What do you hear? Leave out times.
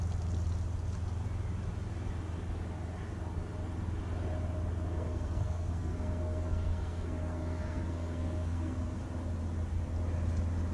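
A steady engine drone.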